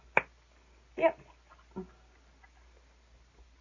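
A single sharp click from a plastic pop-up sink stopper as it is pushed open by hand.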